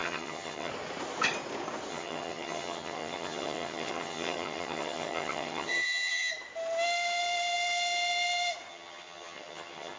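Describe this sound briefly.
Steam tank locomotive D17 No. 268 running with its train, a steady rumble with wheel clatter.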